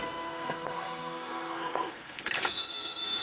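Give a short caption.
1984 Mazda RX-7's rebuilt 12A rotary engine cranking on the starter without catching, the sign that it is not getting fuel.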